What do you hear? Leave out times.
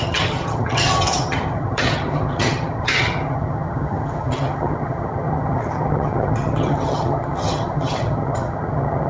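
Clusters of small sharp clicks and clinks as bicycle bottom bracket parts and tools are handled and fitted at the frame.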